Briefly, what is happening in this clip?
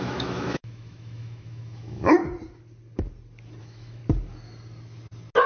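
Dogs barking: a few separate sharp barks.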